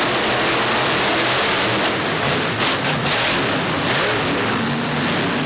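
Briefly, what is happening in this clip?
Monster truck engines racing.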